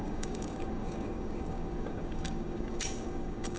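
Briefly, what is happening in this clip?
Close-up eating sounds of a soft pretzel being pulled apart and chewed, with scattered sharp mouth clicks and smacks.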